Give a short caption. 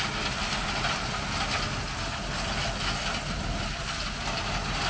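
John Deere 9400 combine running under load while harvesting corn: a steady drone of the diesel engine and threshing machinery.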